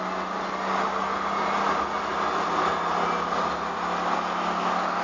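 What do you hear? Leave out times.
Running noise of a Turin 7000-series bidirectional tram in motion, heard from inside its rear cab: a steady rush of wheels rolling on the rails over a constant low hum.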